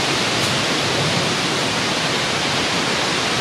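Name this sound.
ambience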